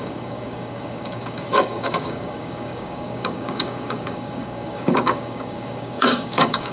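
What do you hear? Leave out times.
Scattered small clicks and taps as tiny u.fl coaxial connectors are pressed onto the sockets of a router circuit board by hand and with a screwdriver tip.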